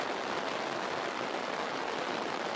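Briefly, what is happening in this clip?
Heavy rain pouring down steadily, a dense even hiss with the odd close drop ticking.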